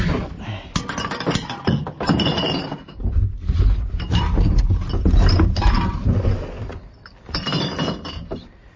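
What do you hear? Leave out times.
Glass beer bottles and aluminium cans clinking and clattering, handled one after another as they are picked out of a plastic wheelie bin and dropped among other bottles. Irregular dull knocks of handling against the bin come in between.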